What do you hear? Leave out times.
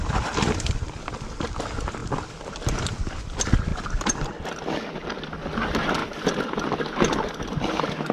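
Hardtail mountain bike riding over rocky trail and loose gravel: a steady rattle of rapid clicks and knocks from the bike's frame and parts, with tyres crunching over the stones.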